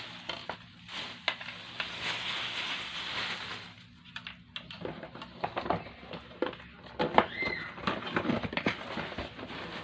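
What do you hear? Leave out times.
Packaging being handled: plastic wrapping crinkling and rustling.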